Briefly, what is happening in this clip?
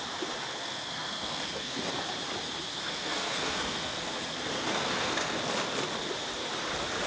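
Wind rushing on the microphone over sea and surf noise: a steady, even hiss with a thin, steady high tone above it.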